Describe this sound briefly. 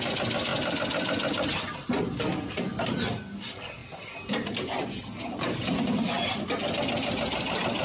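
Fully automatic wire crimping and housing-inserting machine cycling.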